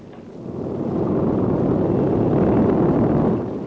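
A Spitfire coming down onto the sea: a rumbling roar that swells from about half a second in, holds, and fades near the end.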